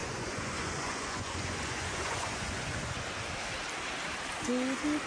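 Steady wash of small sea waves breaking and swirling around wading legs in shallow water, with some wind on the microphone. A voice comes in near the end.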